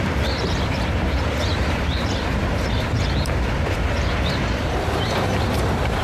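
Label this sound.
footsteps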